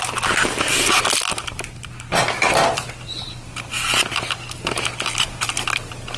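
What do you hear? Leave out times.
Crinkling and crackling of plastic being handled.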